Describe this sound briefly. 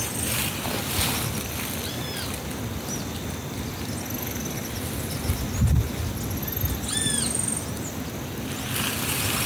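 Open countryside ambience: birds chirping and calling now and then over a steady high insect buzz.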